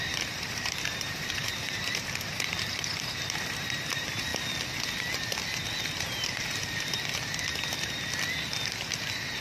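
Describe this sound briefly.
Light rain or drops of water pattering on leaves: a faint, irregular crackle of small ticks over a soft hiss.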